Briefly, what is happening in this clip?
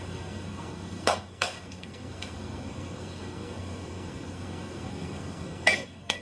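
A metal ladle and pans clinking and knocking as food is served onto a plate.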